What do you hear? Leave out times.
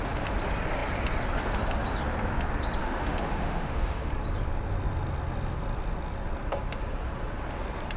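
Wind buffeting the microphone during a road-bike ride, with a motor vehicle passing.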